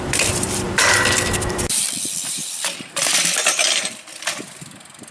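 A BMX bike knocking against a concrete ledge, then a few sharp clattering impacts as a rider and his BMX bike crash onto a concrete skatepark bowl, the bike's metal frame clanking as it falls away.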